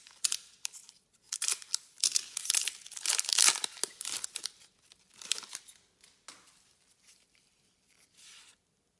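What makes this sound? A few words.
card pack wrapper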